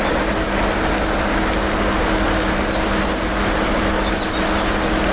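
Insects chirping in the grass: short high chirps, some of them quick trains of pulses, repeating every second or so over a steady hiss and a faint low hum.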